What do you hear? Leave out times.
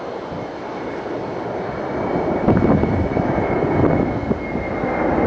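DC-10 air tanker's three jet engines passing overhead: a loud, rushing jet noise with a thin high whine that slowly falls in pitch.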